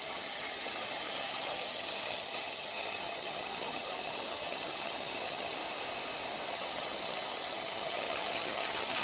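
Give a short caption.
RC model jet turbine engine running loud and steady with a hissing whine.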